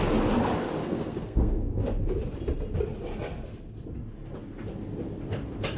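Igla shoulder-fired missile launch: the firing blast echoing in a small room at the very start, then the rocket's rush fading over about a second and a half. A sudden low thump follows about one and a half seconds in, then scattered knocks and clatter.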